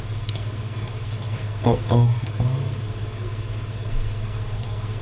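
A few scattered computer mouse clicks over a steady low microphone hum, with a short murmur of voice about two seconds in.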